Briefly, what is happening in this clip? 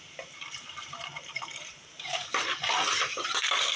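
Steel ladle stirring fenugreek seeds frying in sesame oil in a clay pot, scraping against the pot over the sizzle of the hot oil.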